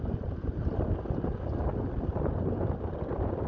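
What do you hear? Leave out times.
Fordson Model N tractor's four-cylinder side-valve engine running steadily under load while pulling a plough, with wind buffeting the microphone.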